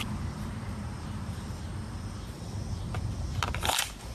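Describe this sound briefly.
Sharp plastic-and-metal clicks and clacks from handling an H&K USP airsoft pistol, with its magazine being pulled out and worked.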